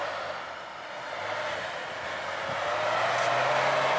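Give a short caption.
Land Rover Discovery 300Tdi's 2.5-litre four-cylinder turbodiesel revving hard as the truck pushes through deep snow.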